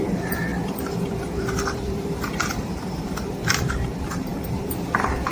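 Scissors snipping through a green coconut leaf: a series of faint, short, irregular snips, with a slightly louder crackle near the end.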